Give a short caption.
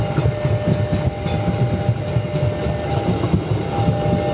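Passenger train coaches rolling past on the tracks with a continuous rumble and wheel clatter. Over it a level-crossing warning alarm sounds a steady two-tone signal, the upper note cutting in and out.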